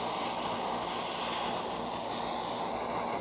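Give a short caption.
Blow torch burning with a steady hiss, its flame playing on a steel ball.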